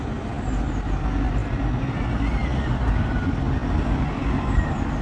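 Steady rumble of road traffic passing over a light-rail level crossing, with a few faint bird chirps.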